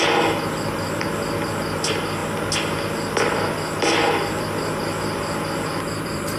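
Insect-like chirping in a steady, rapid pulse over a low hum, broken by a handful of sharp swishing clicks in the first four seconds.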